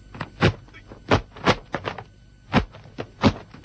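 A martial-arts routine being performed: a quick run of about ten sharp hits and whooshes, unevenly spaced, from moves, strikes and stamps.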